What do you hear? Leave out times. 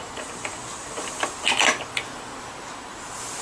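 Key presses on the keyboard of a Tandy Model 100-series portable computer being typed on: a single keystroke, a short group of clicks.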